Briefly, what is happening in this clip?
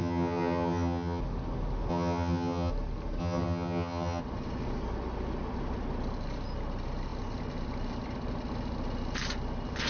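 Semi truck's diesel engine running steadily at low speed, heard from inside the cab as the truck creeps forward.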